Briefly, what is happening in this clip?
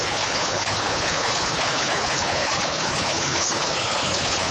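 Steady rush of a swollen, fast-flowing river.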